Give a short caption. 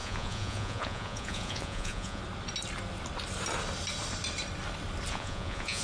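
Eating bakso meatball soup: slurping broth and scattered clicks of metal spoons against ceramic bowls, over a steady bubbling of the broth boiling in a pot on a tabletop stove.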